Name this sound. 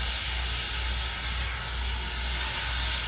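steam locomotive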